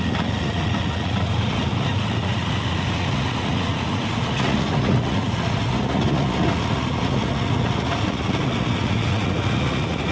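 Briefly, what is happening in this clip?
Vehicle engine running steadily with road noise, heard from inside the moving vehicle's cabin: a constant low hum.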